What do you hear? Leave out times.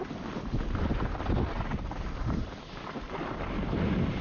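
Wind buffeting the microphone in uneven surges during a downhill run on a ski slope, mixed with the scrape of sliding over packed snow.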